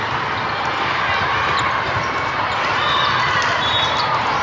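Volleyballs being hit and bouncing on hard court floors across a large hall of games, many irregular sharp smacks over a steady hubbub of players and spectators.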